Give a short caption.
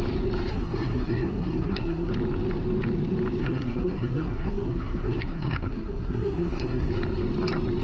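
Riding noise from a moving bicycle.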